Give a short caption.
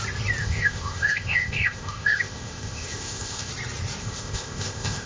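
Small birds chirping in two short bursts of quick high chirps.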